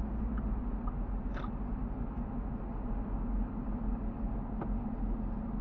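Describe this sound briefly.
A car driving.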